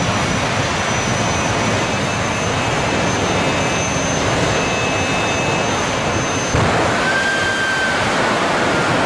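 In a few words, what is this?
jet engine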